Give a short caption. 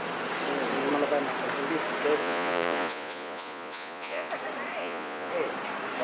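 Indistinct voices of several people talking in the background over a steady noisy hiss.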